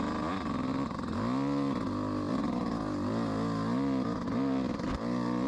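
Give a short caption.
Yamaha YZ250X two-stroke dirt bike engine revving up and down continuously under load on a steep, rough uphill trail, heard from on the bike.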